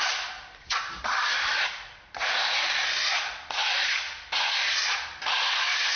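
Plastering trowel scraping across a wall in repeated sweeping strokes, about one a second, as a thin first coat of pearlescent silk-type decorative plaster is spread and scraped back thin.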